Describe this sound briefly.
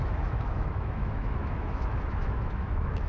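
Street traffic heard from a bicycle-mounted action camera, with heavy wind rumble on the microphone.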